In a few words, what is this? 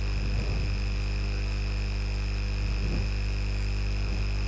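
electrical hum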